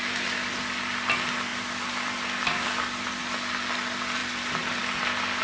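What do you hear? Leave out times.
Sliced sausage, bell peppers, onions and garlic sizzling steadily in a wok as they are stirred with a wooden spoon, with a few faint taps of the spoon against the pan.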